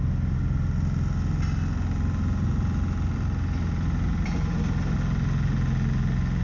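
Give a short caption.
Steady low rumble of motor traffic engines.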